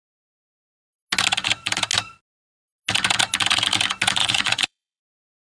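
Typing on a computer keyboard. A short run of quick keystrokes comes about a second in, and a longer run follows from about three seconds in to nearly five, with silence between and after.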